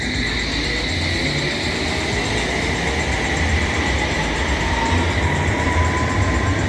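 London Underground electric train running, with a steady rumble and an electric whine from its motors that rises slowly in pitch as the train picks up speed.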